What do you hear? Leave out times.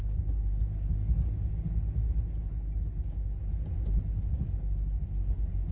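Car driving along cobblestone streets.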